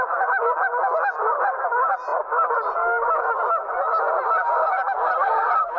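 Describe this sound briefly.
A large flock of geese honking continuously, many calls overlapping.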